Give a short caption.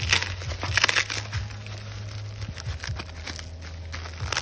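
Plastic bubble courier mailer crinkling and rustling as it is handled and pulled open.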